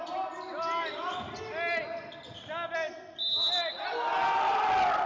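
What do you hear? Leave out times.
A basketball being dribbled on a hardwood gym floor, with players' voices in the gym.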